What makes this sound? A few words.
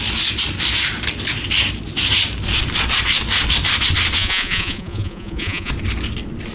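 sandpaper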